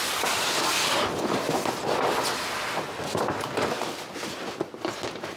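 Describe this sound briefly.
A large sheet of vinyl boat wrap being handled and lined up, rustling and crinkling with many sharp crackles.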